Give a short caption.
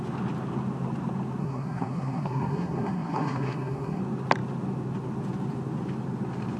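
Steady engine hum of an Airbus A330-300 taxiing at low thrust, heard inside the cabin.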